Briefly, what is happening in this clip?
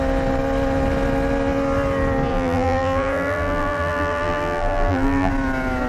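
BMW S1000R inline-four engine heard from the rider's seat, with wind noise: it holds steady revs.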